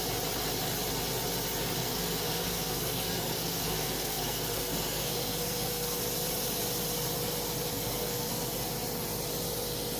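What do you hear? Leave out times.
Motor-driven wood-turning lathe running steadily with a constant hum, and a hand chisel scraping and cutting the spinning wood.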